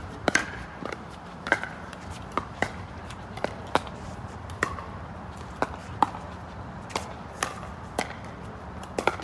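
A pickleball rally: sharp pops of paddles hitting the hollow plastic ball and the ball bouncing on the court. The hits come at an irregular pace, roughly one a second.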